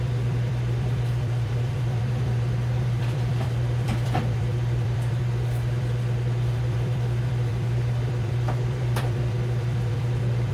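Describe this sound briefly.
Ninja Foodi multicooker preheating.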